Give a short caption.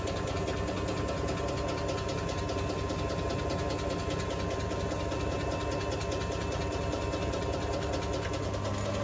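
Metal-turning lathe running steadily, its motor and gearing giving a constant hum and whine as the chuck spins a plastic pipe.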